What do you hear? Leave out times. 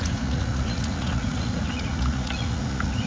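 Newborn goat kids sucking milk from feeding bottles: scattered soft wet clicks and smacks of suckling, over a steady low hum.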